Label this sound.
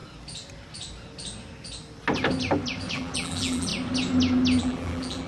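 bird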